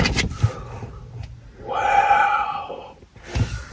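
A quiet pause: a few faint clicks as a paper calendar is handled, then a soft breathy sigh lasting about a second, around the middle.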